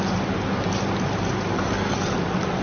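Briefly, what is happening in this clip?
Wire whisk working thick batter in a glass bowl as milk is mixed in: soft squelching with faint clicks of the wires against the glass, over a steady low hum.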